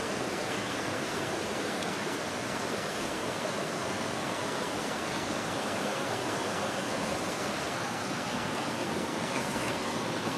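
Steady rushing of a flowing stream, an even wash of water noise, cut off for an instant near the end.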